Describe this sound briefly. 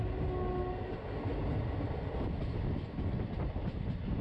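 Passenger train running at speed.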